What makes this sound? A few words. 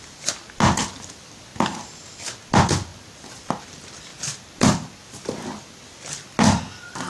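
plastic bottle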